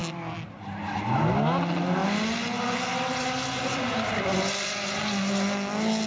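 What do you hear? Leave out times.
Ford Escort Mk2 drift car's engine revving up and down again and again as it slides, with its tyres squealing.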